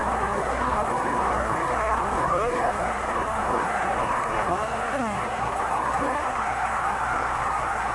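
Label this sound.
crowd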